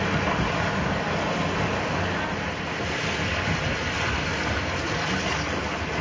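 Boat engine running low and steady, with water and wind noise on the microphone.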